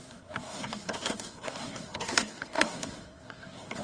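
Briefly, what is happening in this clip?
Sewer inspection camera's push cable being pulled back through its reel by hand, a fast irregular clicking and rattling.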